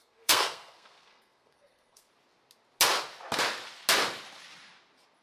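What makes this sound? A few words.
handgun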